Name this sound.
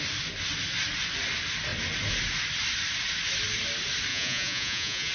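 rubbing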